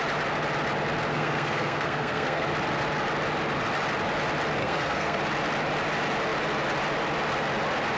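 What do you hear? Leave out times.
Combine harvester running while it harvests grain.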